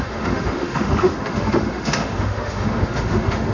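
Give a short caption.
Hitachi Zaxis tracked excavator's diesel engine running steadily under load, with a held low hum, as it works debris in the river. A few sharp metallic clanks and knocks from the machine stand out over the engine.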